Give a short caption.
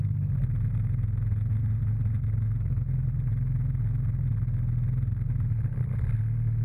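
Personal watercraft engine running steadily, heard from close by on the hull, its low hum holding an even pitch.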